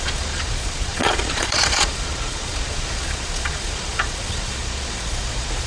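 A few light clicks and taps from a pole rod and line being handled as a small catfish is swung in, a pair close together about a second in and a couple of fainter ticks later, over a steady low rumble.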